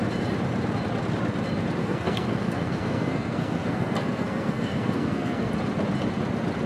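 Small narrow-gauge diesel locomotive running steadily as it hauls open passenger cars slowly along the track, with a few sharp clicks from the wheels on the rails.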